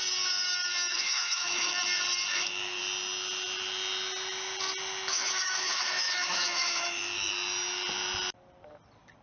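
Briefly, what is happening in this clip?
Small electric drill whining steadily as its bit cuts into a steel motorcycle frame, drilling out a broken bolt so the hole can be tapped for an M6 helicoil.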